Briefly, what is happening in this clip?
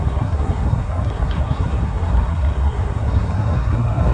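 A small bird singing.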